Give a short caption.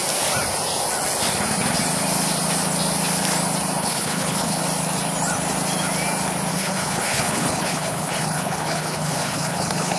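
Hunter pony cantering on grass: soft hoofbeats over steady outdoor noise.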